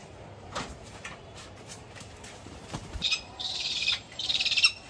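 A kite calling: a series of high, rapidly trilled squeals, each about half a second long, starting about three seconds in. A couple of faint low knocks come before them.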